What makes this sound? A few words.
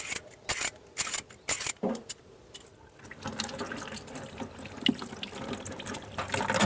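vegetable peeler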